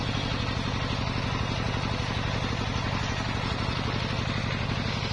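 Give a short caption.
Homemade engine-driven table circular saw running steadily, the engine's even beat underneath.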